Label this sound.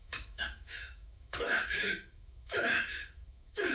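breathing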